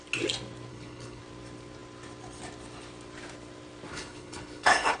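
Canned diced tomatoes sliding out of the can and plopping into a pot of ground beef and vegetables, followed about four and a half seconds in by a sharp knock, the loudest sound. A faint steady hum runs underneath.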